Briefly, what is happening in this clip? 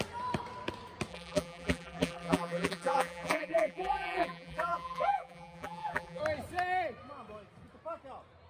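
Ice hockey game in an arena: sharp clacks of sticks and puck on the ice and boards.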